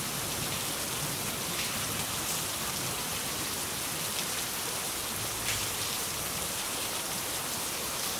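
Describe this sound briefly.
Steady rain hissing, with rolling thunder.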